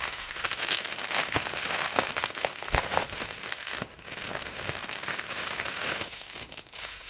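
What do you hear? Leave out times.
Clear plastic packets of diamond-painting rhinestones crinkling and rustling as they are handled, with a dense crackle of small clicks.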